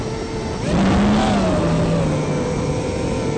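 Armattan Rooster FPV quadcopter's brushless motors and propellers whining in flight, heard from the onboard camera. About half a second in, the throttle punches up and the whine jumps louder and higher, then slowly sinks in pitch.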